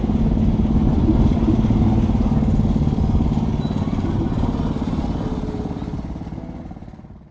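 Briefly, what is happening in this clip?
A motor vehicle engine running steadily.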